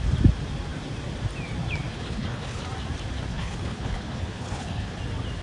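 Rural outdoor ambience: a steady background hiss and rumble with small birds chirping faintly now and then, several short chirps in a row near the end. A single low thump comes about half a second in.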